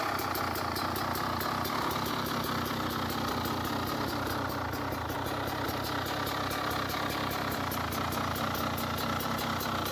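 KTM 250 EXC two-stroke enduro motorcycle engine idling steadily, with a regular sharp tick or pop about four to five times a second.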